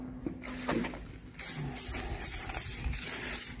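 Aerosol can of clear lacquer spraying in short hissing bursts, about three a second, starting a little over one and a half seconds in, as a light coat is misted onto a car wing.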